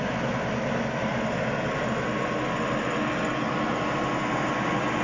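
Maxxi Bimo 102L rice combine harvester running steadily as it travels along, its engine and drive giving an even drone with a thin steady whine.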